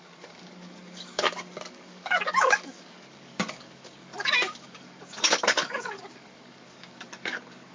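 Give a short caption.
Kitchen pots, bowls and spoons clinking and knocking in scattered, sharp strikes.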